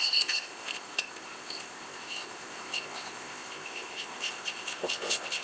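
Boiled potato rubbed across a small handheld metal grater: a steady soft rasping, with a few light clinks of the grater against the plate in the first half-second.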